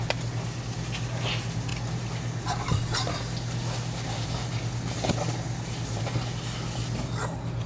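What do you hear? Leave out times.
Cutlery and bowls clinking and scraping.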